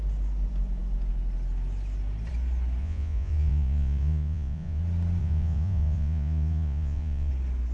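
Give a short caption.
Off-road 4x4 vehicle's engine, heard from inside the cab while driving through mud. Its low note drops and climbs again several times as the revs change.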